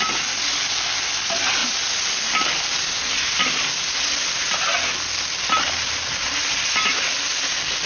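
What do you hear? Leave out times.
Tofu sizzling in sauce in a large iron wok, with a spatula scraping and stirring it in many short strokes.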